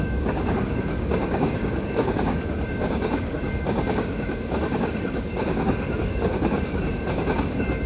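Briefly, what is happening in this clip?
Covered grain hopper cars of a freight train rolling past close by: a steady rumble of steel wheels on the rails, with repeated clacks as the wheels cross rail joints and a faint, steady high-pitched ringing above it.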